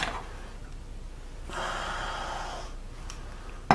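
Small handling clicks as a dial test indicator on a magnetic-base stand is adjusted: one click just after the start and a louder cluster of clicks near the end. In between, about a second of a person breathing out through the nose.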